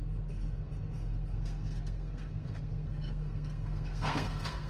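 Tractor engine running steadily, heard from inside the cab while a tipping trailer is raised to tip off its load. About four seconds in there is a brief louder scrape or clatter.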